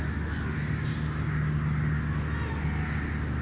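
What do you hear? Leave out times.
Open-air ambience: a steady low hum.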